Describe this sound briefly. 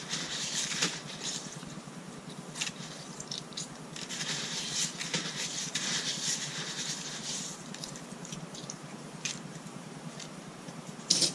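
Steel pin tumbling media and coins rustling and clinking as hands stir through a bowl of the pins to pick out the coins.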